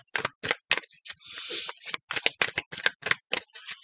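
Tarot deck being shuffled by hand: a quick, uneven run of card clicks and taps, about four or five a second, with a short papery rustle about one and a half seconds in.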